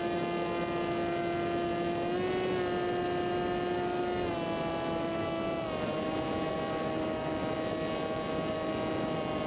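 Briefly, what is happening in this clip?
Motor and propeller of the camera aircraft running steadily: a whining tone over wind rush.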